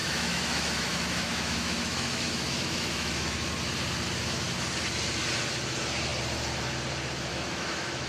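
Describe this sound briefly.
Amtrak F59PHI diesel-electric locomotive running under power.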